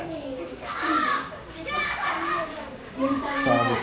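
Onlookers' voices chattering, with children's high voices calling out several times; no words are clear.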